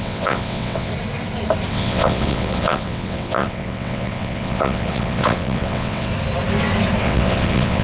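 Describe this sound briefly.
Cleaver blade knocking on a wooden chopping board while onion and green capsicum are cut into chunks.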